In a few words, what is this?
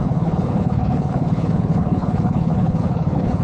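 boat engine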